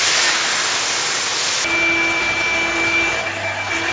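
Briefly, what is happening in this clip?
Dyson Airwrap hot-air styler with its smoothing brush attachment blowing air: a loud, even rushing hiss.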